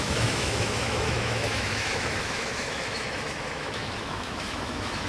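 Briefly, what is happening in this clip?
Vehicles crossing a shallow flooded ford in turn, each engine running under the rush of wet tyres and splashing water. A light truck passes close by first, the loudest moment.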